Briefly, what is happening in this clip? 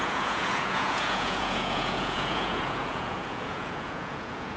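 Steady road traffic on a wide multi-lane city road, cars and trucks driving past.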